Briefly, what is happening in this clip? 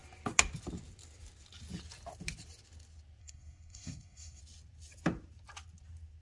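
Handling noise as a camera is moved and set up in a truck's engine bay: scattered rubs and a few sharp clicks and knocks, over a faint steady low hum.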